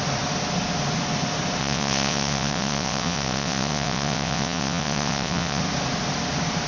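Steady ventilation hum of a commercial kitchen: a low rumble with a faint constant tone above it.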